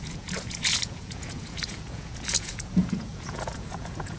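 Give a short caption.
Dry leaves and gravel crackling and rustling in short, scattered bursts, with a few louder sharp crackles spread through.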